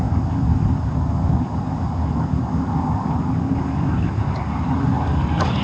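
Wind buffeting the microphone: a steady low rumble with no other distinct sound.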